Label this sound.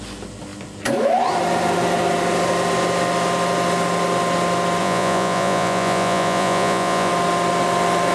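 hydraulic press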